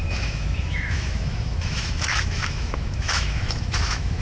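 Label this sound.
footsteps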